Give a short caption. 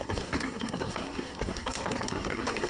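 Mountain bike running down a rough, steep dirt trail: tyres rumbling over roots and rocks with the frame and chain rattling and clattering.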